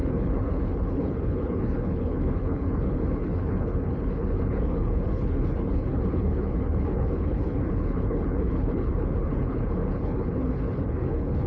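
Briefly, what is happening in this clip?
Steady road and engine rumble inside a moving car's cabin.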